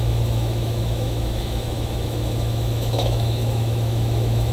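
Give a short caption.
A steady low droning hum that starts abruptly and holds evenly.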